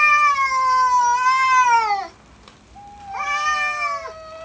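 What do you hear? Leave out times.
Cats yowling at each other in a fight standoff: four long, drawn-out threat yowls that bend and fall in pitch, with short pauses between them. This is a male cat warning off a stranger cat on his territory.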